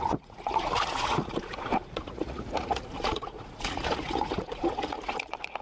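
Seawater sloshing and gurgling as a small plastic bucket is dipped at the edge of the rocks to fill it for a caught fish, with irregular knocks and clatter.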